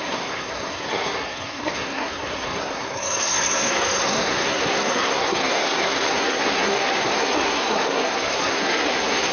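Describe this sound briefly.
Small waves washing and sloshing over shoreline rocks in a steady noisy rush.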